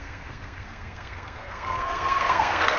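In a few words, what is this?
applause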